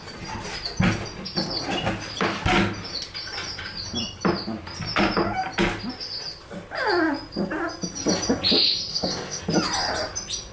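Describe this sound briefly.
Four-week-old puppies whimpering and yelping.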